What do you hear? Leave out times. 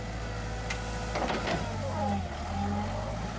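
Wheel loader's diesel engine running steadily as the machine drives and levels soil, with a handful of sharp knocks.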